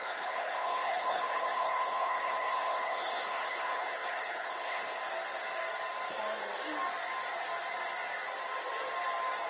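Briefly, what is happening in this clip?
Handheld hair dryer blowing steadily, its motor giving a steady whine over the rush of air.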